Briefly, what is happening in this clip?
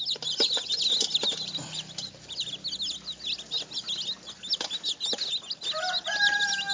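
A bowlful of newly hatched Rhode Island Red, Black Australorp and Barred Plymouth Rock chicks peeping continuously, many rapid high peeps at once.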